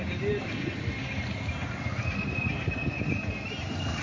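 Busy outdoor street sound: voices and vehicle noise with many irregular low knocks. A high steady tone is held for about a second and a half, from a little past the middle to near the end.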